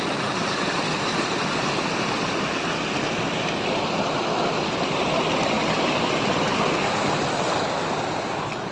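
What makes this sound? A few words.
stream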